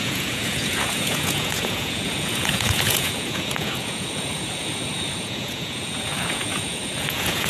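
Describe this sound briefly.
Insects calling steadily in the grass.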